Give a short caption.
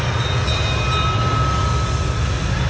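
Loud, deep, steady rumble of a simulated earthquake played over a theatre sound system.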